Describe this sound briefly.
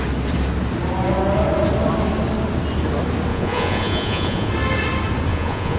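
Steady outdoor background rush, with a few short pitched calls or toots over it.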